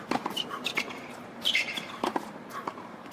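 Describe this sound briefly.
Tennis balls being struck with rackets in a practice rally.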